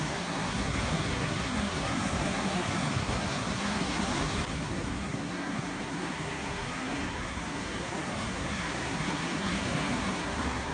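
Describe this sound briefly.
Small sea waves breaking and washing up a sandy beach: a steady rush of surf that swells a little now and then.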